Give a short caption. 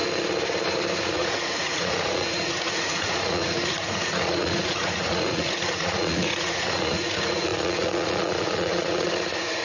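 Electric hand mixer running at speed with its twin beaters whipping eggs in a bowl.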